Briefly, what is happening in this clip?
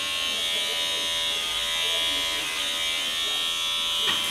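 Electric hair clipper running steadily with a high buzz, with a few brief clicks along the way.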